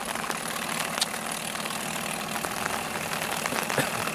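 Small outboard motor idling steadily on the stern of a makeshift bathtub boat.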